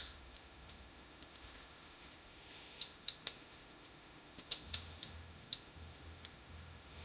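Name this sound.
clutch cable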